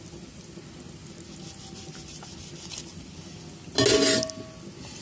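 Soft handling noises of masala-coated raw fish being moved by hand, broken about four seconds in by a single sharp metallic clank with a short ring, like a knife knocking against a metal dish.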